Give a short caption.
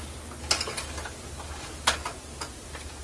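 Scattered small clicks and taps, a few sharper than the rest, as a metal pick works a wired connector loose from a projector's circuit board, over a steady low hum.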